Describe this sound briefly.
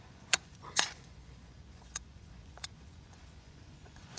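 A metal spork scraping and clicking against the inside of a metal camping pot as stiff pizza dough is stirred, in a quick irregular run of clicks and scrapes.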